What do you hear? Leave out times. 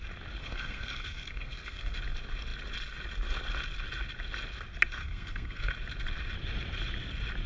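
Mountain bike riding down a snowy forest trail, heard from a helmet-mounted camera: a steady rush of wind on the microphone and rumble from the bike, with tyre hiss through the snow.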